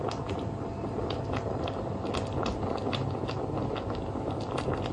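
Potato-and-mince stew simmering in a pan, faint, with scattered irregular crackles and pops from the bubbling liquid over a low steady hiss.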